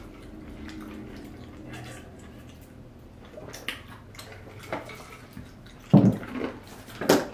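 Clam shells clicking as they are picked through on a seafood-boil platter, with a few louder sharp shell clacks in the second half, and quiet liquid sounds of sipping from a cup.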